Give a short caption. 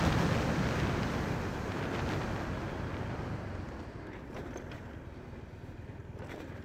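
Bajaj Dominar 400's single-cylinder engine running hard at a steady pitch, with heavy wind rush, as the motorcycle overtakes a truck.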